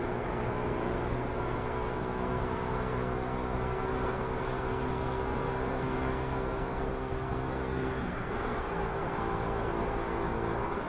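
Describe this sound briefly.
Motor scooter engine running while cruising on a highway, with wind and road noise over the microphone.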